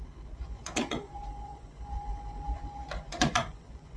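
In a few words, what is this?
knitting needles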